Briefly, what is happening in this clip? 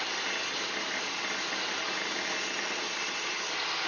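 Benchtop table saw running steadily, its blade cutting passes through a small wooden block to form a slot.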